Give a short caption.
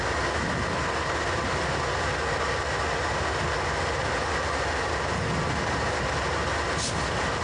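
EMD SD40-2 diesel freight locomotives working a long freight train around a curve: a steady engine drone under thin wheel squeal.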